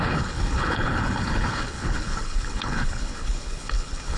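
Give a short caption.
Wind buffeting the microphone as an uneven low rumble with a hiss over it, broken by a few faint sharp clicks.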